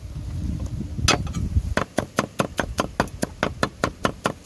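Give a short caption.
Cleaver chopping on a thick wooden chopping block.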